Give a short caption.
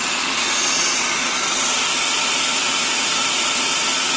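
Xiaomi Roborock S5 robot vacuum running while it is driven by remote control: a steady whir with whining tones that swell and ease as it moves.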